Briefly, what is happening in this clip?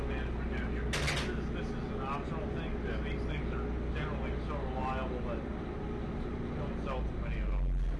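Generac generator sets running steadily, a low drone with a constant tone under background chatter.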